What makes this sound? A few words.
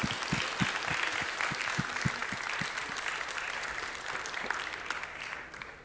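audience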